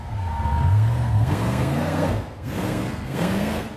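Rock bouncer buggy's engine revving hard under load as it climbs a steep rocky hill. The pitch surges up and down, with a short dip about two and a half seconds in.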